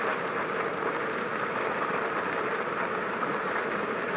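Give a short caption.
Car driving in the rain: a steady hiss of rain and tyres on wet road, with a low, even hum underneath.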